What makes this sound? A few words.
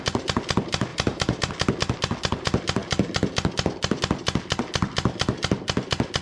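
paintball gun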